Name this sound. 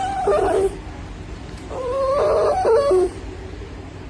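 dog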